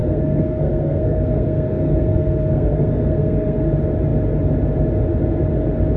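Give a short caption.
Cabin noise of an Airbus A220-100 climbing after takeoff: the steady rumble of its Pratt & Whitney PW1500G geared turbofan engines and rushing air, with a steady high tone above it.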